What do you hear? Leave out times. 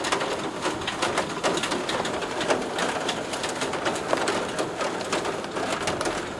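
Heavy downpour with hail, a steady hiss thick with quick ticks of drops and hailstones striking a window pane and sill.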